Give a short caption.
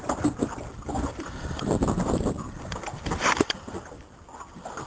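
Low, uneven rumble of wind on the microphone aboard a small open boat.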